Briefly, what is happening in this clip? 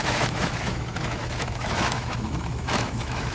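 Sand being scooped and poured into a seed bag used as a sandbag.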